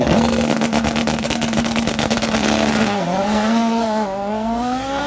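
Fiat 126 prototype race car's engine held at high, steady revs for about three seconds, then dipping and rising again unevenly as the car pulls away.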